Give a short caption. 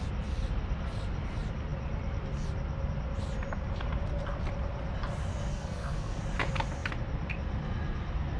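Aerosol spray paint can hissing in short bursts as letters are outlined.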